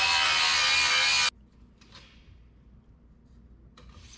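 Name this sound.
angle grinder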